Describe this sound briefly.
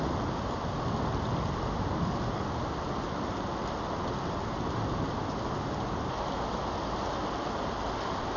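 Steady heavy rain with floodwater running through a flooded city street, making a continuous hiss.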